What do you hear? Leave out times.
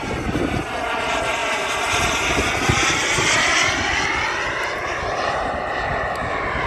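Turbine engine of a radio-controlled BAE Hawk model jet flying overhead.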